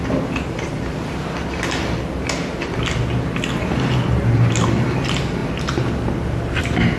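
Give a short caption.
A person chewing food close to the microphone, with scattered short mouth clicks and smacks.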